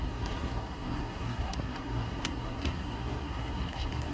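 A few faint, scattered clicks of small plastic RC differential and gearbox parts being handled and fitted back together, over a steady low hum.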